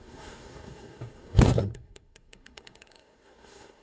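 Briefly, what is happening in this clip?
Van doors slammed shut, heard from inside the empty metal cargo area.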